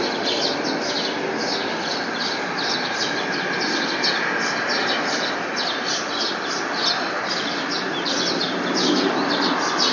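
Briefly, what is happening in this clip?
Embraer 175 regional jet climbing out after takeoff.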